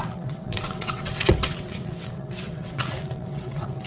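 Paper-and-cardboard wrapper of a canned cinnamon roll tube being peeled open and handled, a run of light rustles, crinkles and small clicks, with one soft knock about one and a half seconds in.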